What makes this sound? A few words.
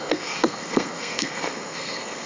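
hand pick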